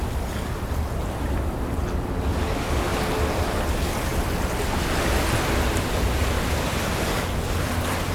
Jay St, Brooklyn, NY, USA - East River waves
The sound of waves, East River, Brooklyn.